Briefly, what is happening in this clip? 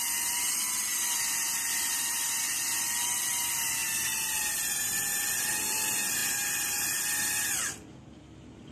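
Brushless belt-drive hub motor on a home-built 72 V electric scooter whining at high speed while its rear tyre spins against concrete, with a loud rubbing hiss from the tyre. It holds steady, rising slightly in pitch.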